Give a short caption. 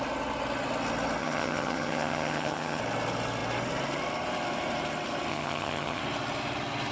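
Deutz-Fahr Agrotron 6165 tractor's six-cylinder diesel engine working steadily under load while ploughing, pulling a three-furrow reversible plough with a furrow press.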